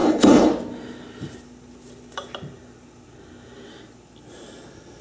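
Two sharp hammer blows on a hand chisel cutting into an aluminum workpiece, about half a second apart right at the start, ending a steady run of strikes. Then only a few faint light clinks.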